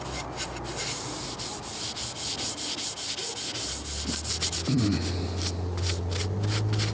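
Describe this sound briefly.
Paper towel wiping stain onto a wooden rifle stock, a soft rubbing and scrubbing in repeated short strokes.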